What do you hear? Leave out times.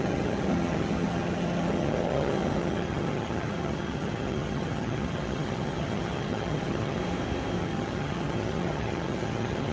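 Toshiba BP-150 CNC horizontal boring mill running while its rotary table turns.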